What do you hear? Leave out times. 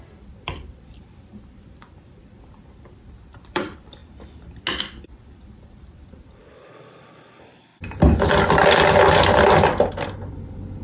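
Cashews rattling and clattering against a glass storage container in several bursts, as they are poured or shaken.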